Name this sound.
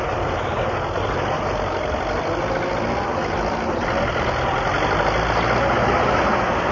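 tractor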